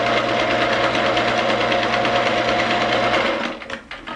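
Electric sewing machine stitching a seam at a steady speed, stopping about three and a half seconds in, followed by a few light clicks.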